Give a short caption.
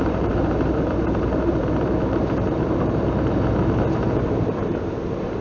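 Semi truck's engine running at highway speed, heard inside the cab along with road noise.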